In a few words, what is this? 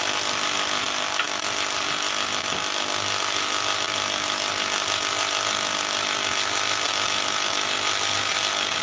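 table saw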